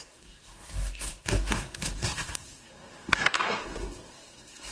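Kitchen knife cutting pumpkin, with a quick run of knocks and clicks of the blade against a plastic cutting board about a second in, then a longer scraping cut a little past halfway.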